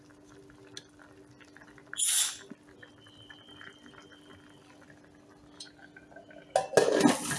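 Pressure cooker lid clattering and scraping against the metal pot as it is set on and closed, loudest for about a second near the end. Before that, a quiet stretch with a faint steady hum and one short hiss about two seconds in.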